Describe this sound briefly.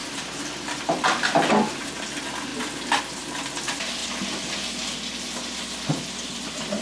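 Northern pike fillet frying in butter and oil in a hot nonstick pan: a steady sizzle, broken by a few short clinks and knocks.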